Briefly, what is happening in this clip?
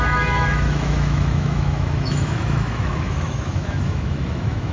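Steady low rumble of street traffic and engines.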